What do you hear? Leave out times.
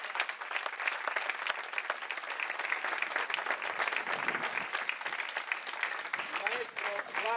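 Audience applauding steadily, a dense patter of many hands clapping through a long ovation, with a few voices calling out in the crowd.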